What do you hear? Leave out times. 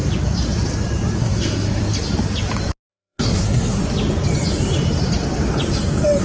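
Outdoor tropical ambience.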